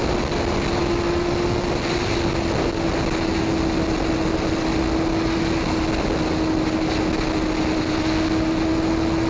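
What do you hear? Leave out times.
Kawasaki ZX-25R's 250 cc inline-four engine running at a steady high pitch while riding.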